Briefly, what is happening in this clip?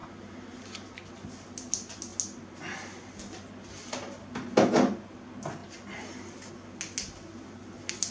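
Keyboard case being handled and pried at: scattered sharp plastic clicks and taps, some in quick clusters.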